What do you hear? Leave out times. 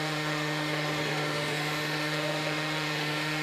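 Hilti gas-powered two-stroke cut-off saw running at high speed as its abrasive disc grinds through a steel railroad rail.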